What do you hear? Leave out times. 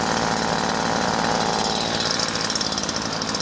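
Vito VIR43E 43 cc two-stroke brush cutter engine idling steadily just after starting.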